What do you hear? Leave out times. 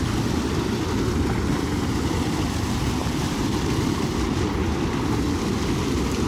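Water pouring over a small concrete weir into the pool below: a steady rushing sound with most of its weight low down.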